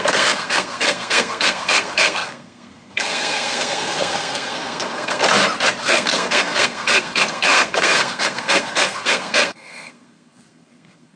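Rhythmic rasping strokes, about three a second, broken by a couple of seconds of steady rushing noise, then stopping about nine and a half seconds in.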